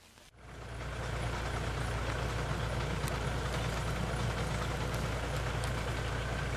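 An engine running steadily at a constant speed, cutting in abruptly about half a second in.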